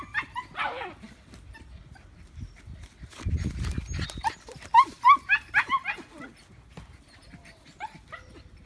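German shepherd puppies yapping: short, high-pitched yaps, a few near the start and a quicker run of them about four to six seconds in.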